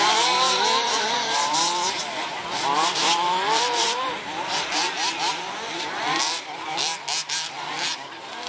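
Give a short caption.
Several radio-controlled off-road race buggies running together, their small engines revving up and down in overlapping pitches.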